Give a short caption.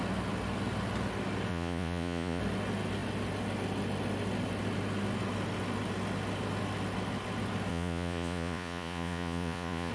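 Desktop PC's cooling fans, the CPU cooler fan among them, running with a steady whirring hum. The CPU fan is spinning normally even though the BIOS reports a CPU fan failure.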